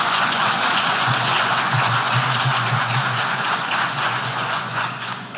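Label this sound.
applause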